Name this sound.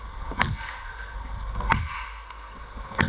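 chopping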